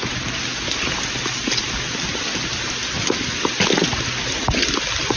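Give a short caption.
Light rain falling, a soft steady hiss with scattered close raindrop taps.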